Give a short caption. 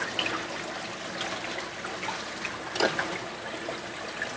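Water running steadily from taps into basins at a kitchen sink, with scattered light clicks and knocks from handling things at the counter.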